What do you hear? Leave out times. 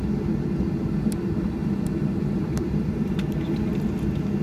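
Cabin noise of a Boeing 737-700 taxiing: the CFM56 engines at idle give a steady low rumble with a hum.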